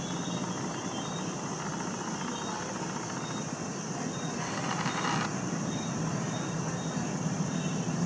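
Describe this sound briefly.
Steady outdoor night-time background noise.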